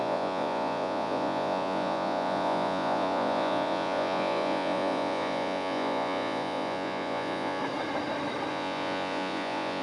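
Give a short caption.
Freight train of empty flat wagons passing at speed close by: a steady rush of steel wheels on the rails.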